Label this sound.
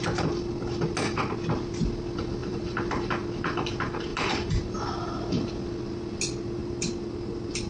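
furniture assembly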